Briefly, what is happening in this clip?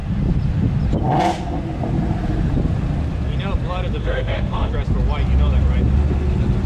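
Several sports and muscle cars accelerating hard away from the curb, one after another, their engines revving up in rising sweeps through the gears, with low engine rumble between the pulls.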